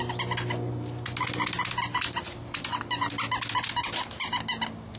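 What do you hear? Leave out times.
A squeaky dog toy being chewed by puppies: rapid high squeaks in several quick runs, with short pauses between them.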